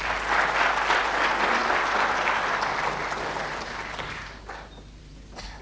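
Audience applauding, dying away about three-quarters of the way through, followed by a few faint knocks near the end.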